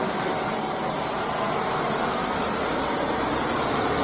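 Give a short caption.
Concrete mixer truck driving by, its diesel engine running steadily with a low rumble and street noise.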